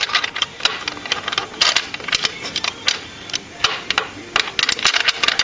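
Quick, irregular metal clicks and rattles of a WordLock combination padlock being handled and fitted through a steel hasp, the shackle knocking against the hasp.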